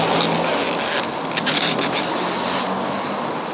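Paper wrapping of a takeaway fish and chips rustling and crinkling as it is handled, the crinkling strongest near the middle, over a low steady hum.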